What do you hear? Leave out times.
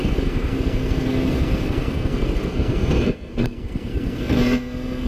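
Two-stroke 70cc-kitted Yamaha TZR50 engine with a Polini CP21 carb and Technigas exhaust running under way over heavy wind rush; the top end is worn and down on power.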